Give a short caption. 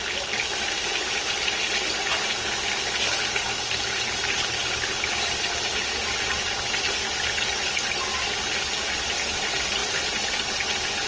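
Chicken pieces frying in hot ghee in a large pot: a steady sizzle with fine crackling.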